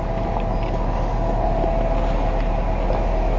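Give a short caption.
Off-road 4x4's engine running low and steady as the vehicle crawls slowly along a rough dirt trail, heard from a camera mounted on the vehicle.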